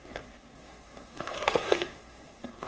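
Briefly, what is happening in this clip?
Scattered rubs and light clicks of hands on sealed trading-card boxes and the tabletop.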